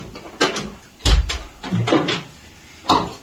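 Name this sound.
knocks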